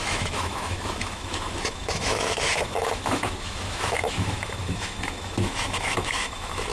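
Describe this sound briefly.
Puppies scrambling and tussling on a newspaper-covered floor.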